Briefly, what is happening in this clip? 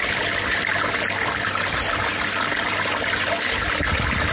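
Water swirling and sloshing in a plastic tub as a hand stirs it round into a whirlpool, with a steady watery rush and a few short, sharper splashes.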